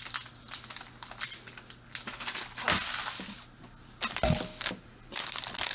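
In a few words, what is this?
plastic wrapper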